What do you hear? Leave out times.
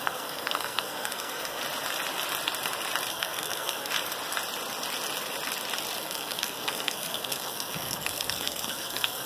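Heavy tropical downpour falling on a water-covered paved street, a steady dense hiss dotted with many small sharp drop hits.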